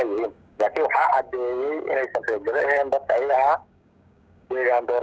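Speech only: a man talking in Somali, in phrases with short pauses.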